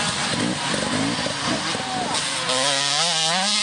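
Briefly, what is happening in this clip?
Small youth dirt bike engines running and revving up and down as the young riders pass.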